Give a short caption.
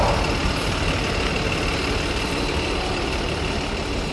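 Heavy diesel truck engine idling with a steady low rumble.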